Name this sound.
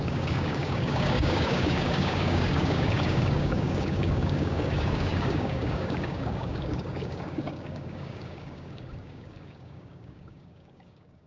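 water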